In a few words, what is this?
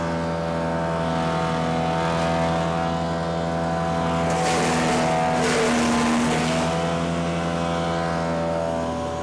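wood chipper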